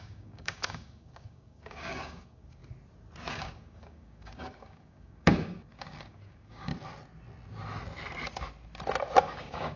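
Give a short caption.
Unboxing handling noises: a paper manual and plastic wrapping rustling and crinkling, with several sharp clicks and knocks as a plastic case is handled and its lid opened.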